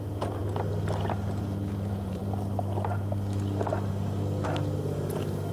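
Scattered light clicks and knocks as a G-scale model steam locomotive is pushed by hand back along its track into a wooden ramp carrier, over a steady low hum.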